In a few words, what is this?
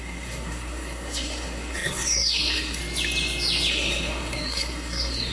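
bird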